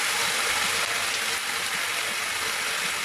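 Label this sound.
frying chicken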